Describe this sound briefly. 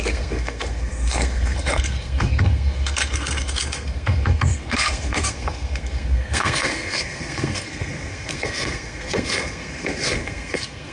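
Kitchen knife slicing green bell pepper into strips on a wooden cutting board, each cut ending in a knock of the blade on the board.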